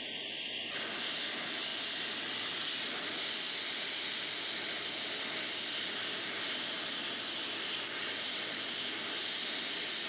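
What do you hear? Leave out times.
Jet turbine running steadily on the flight line, an even, unchanging noise with no spool-up or change in pitch.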